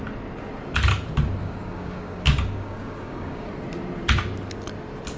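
Computer keyboard keystrokes while typing code: a handful of scattered key presses in small clusters, with pauses of a second or more between them.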